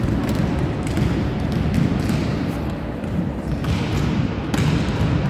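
Volleyballs being struck and bouncing off the court floor during a team warm-up: many irregular overlapping thuds and slaps over a constant low din.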